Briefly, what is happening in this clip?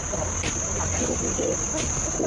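Steady high-pitched drone of insects, with a few faint clicks on top.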